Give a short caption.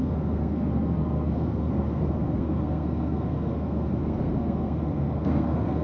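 Steady cabin noise of a Boeing 737-900 in cruise flight: an even rush of engine and airflow noise, strongest in the low range.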